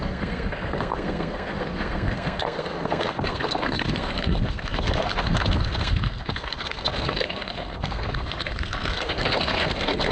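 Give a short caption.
Mountain bike riding down a rocky natural trail: tyres crunching over loose stones with a dense, irregular clatter of chain and frame.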